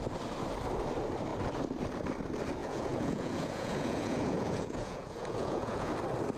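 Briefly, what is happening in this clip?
Sled sliding fast over snow: a loud, steady rushing scrape with wind on the microphone.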